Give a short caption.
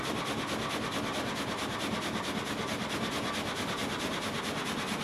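Frame sawmill (gang saw) cutting a log: the blade frame moves up and down at 285 double strokes a minute while the corrugated feed rollers draw the log through. It makes a steady, unbroken sawing and clattering noise.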